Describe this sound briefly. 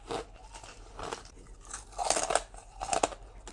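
Crushed ice being bitten and chewed close up, a long run of sharp, uneven crunches.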